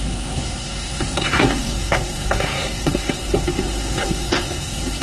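Irregular small metallic clicks and clinks as the firebox door and burner at the base of a model steam engine's vertical boiler are handled, about ten in all over a few seconds, over a faint steady low hum.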